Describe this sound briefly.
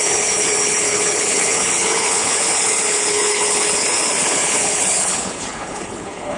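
Automatic paper dona (bowl) making machine running as its die presses foil-laminated paper into 8-inch bowls.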